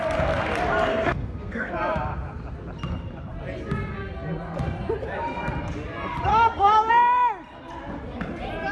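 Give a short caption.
A basketball dribbling and bouncing on a hardwood gym court, mixed with indistinct shouts from players and spectators, all echoing in a large gymnasium.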